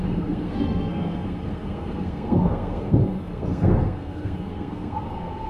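Regional train running along the track, a steady low rumble, with three heavy thumps from the wheels on the track about one and a half to three and a half seconds in.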